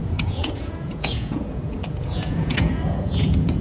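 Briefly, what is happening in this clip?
Screwdriver working the terminal screws of a plastic three-gang light-switch plate.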